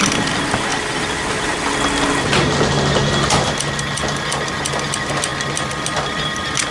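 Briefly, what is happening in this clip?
Wool-plying (twisting) machine in a spinning mill running, with a steady hum under rapid ticking and clatter.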